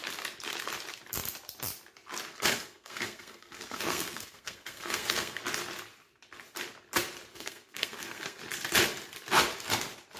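Glossy plastic courier bag rustling and crinkling in irregular bursts as it is cut open with a utility knife and pulled apart to get the box out.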